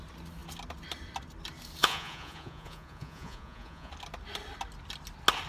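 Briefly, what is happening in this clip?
Small handling noises, light clicks and rustles, as a plastic drinking straw is fiddled with.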